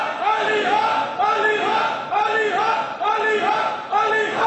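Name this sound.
crowd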